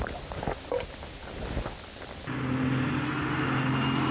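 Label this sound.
footsteps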